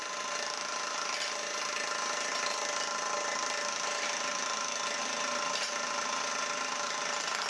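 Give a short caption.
Two corded electric demolition breakers, a 15 kg Hilti TE 1500 and a 30 kg DeWalt, hammering their points into concrete blocks together in a steady, continuous pounding.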